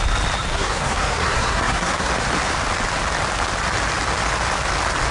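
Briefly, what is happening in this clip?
Steady outdoor ambience at a pond.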